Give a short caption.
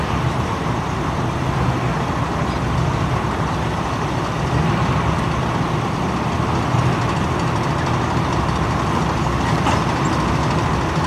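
Engines of a slow-moving column of military vehicles, a UAZ jeep leading armoured vehicles, running in a steady low drone that grows slightly louder as the column comes closer.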